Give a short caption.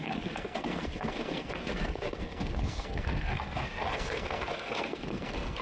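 Wind buffeting the body-mounted camera's microphone while a mountain bike rolls over a loose, stony dirt trail, with the tyres crunching and the bike rattling over small rocks.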